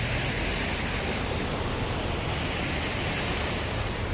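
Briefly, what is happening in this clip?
Mahindra tractor's diesel engine running low as it drives up a flooded street, over a steady wash of moving water.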